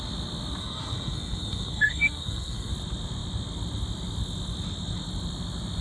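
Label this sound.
goose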